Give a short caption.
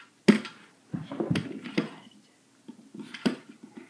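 Handling noise from a camera being fiddled with on an old tripod: a series of sharp clicks and knocks with some clattering between them.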